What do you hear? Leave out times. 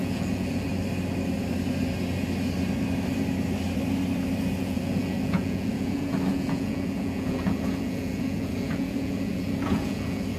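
Hyundai Robex hydraulic excavator's diesel engine running steadily under load with its hydraulics while the bucket digs into a dirt bank.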